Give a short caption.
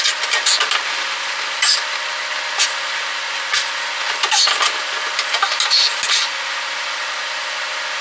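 A person shifting on a padded leg-stretching machine: scattered short clicks, creaks and clothing rustles at irregular intervals, over a faint steady hum.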